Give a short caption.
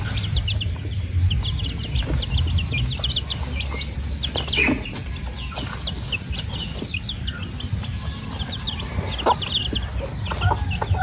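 White Kelso gamefowl hen clucking while her chicks peep in a constant stream of short high chirps as they feed.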